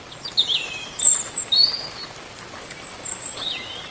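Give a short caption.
Birds chirping faintly.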